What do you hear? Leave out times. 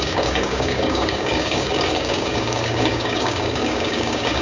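Steady stream of hot water pouring from the spout of a tap-fed instant electric water heater while the heater is on.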